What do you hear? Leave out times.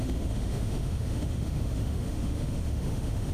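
Amphibious floatplane's propeller engine heard from inside the cabin as the plane runs on the water, with water and wind rushing against the hull.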